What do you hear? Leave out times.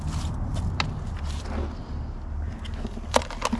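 A plastic bucket lid being pried off and the plastic bag inside pulled back: scattered clicks, scrapes and crinkling of plastic, over a steady low rumble.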